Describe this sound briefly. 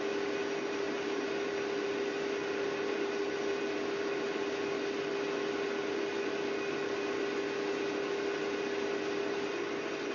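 Metal lathe running at about 1200 rpm, taking a thin turning cut on a phosphor bronze bar, with a steady whine from the drive.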